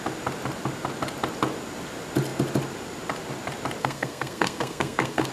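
Spoolie brush loaded with acrylic gouache tapped on paper again and again to stipple foliage: faint, quick, uneven light taps.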